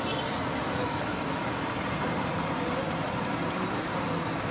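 Steady road-traffic noise, a continuous rumble of passing vehicles.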